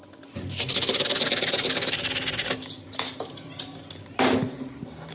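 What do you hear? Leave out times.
A utility knife blade scraping and rasping over a hardened super glue and baking soda filler in pine, light scratches first.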